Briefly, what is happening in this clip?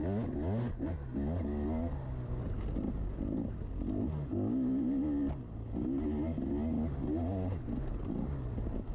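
KTM dirt bike engine being ridden hard, revving up and down again and again with the throttle, with brief dips as it is shut off and opened again.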